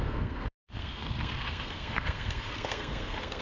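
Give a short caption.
Wind buffeting the mountain bike's handlebar camera microphone as a heavy low rumble.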